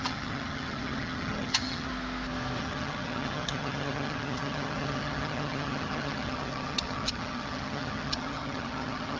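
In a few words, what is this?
machine hum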